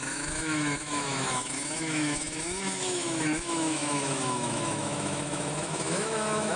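Tuned drag-bike engines revving, their pitch rising and falling in repeated blips. Near the end more than one engine runs at different pitches at once.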